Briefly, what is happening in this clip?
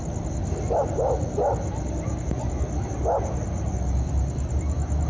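A dog barking.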